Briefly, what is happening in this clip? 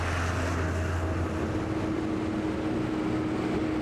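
A line of farm tractors driving past one after another, their diesel engines running steadily under tyre noise on the road.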